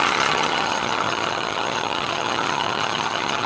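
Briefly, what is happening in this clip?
International DT466E 7.6-litre straight-six turbo diesel idling steadily with the hood open.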